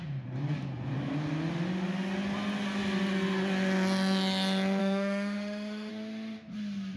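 Chevrolet Cruze hatchback rally car driving past on a gravel stage. The engine note dips briefly, then climbs and holds as the car accelerates by, with tyre and gravel hiss at its loudest as it passes. The note then falls away and cuts off abruptly near the end.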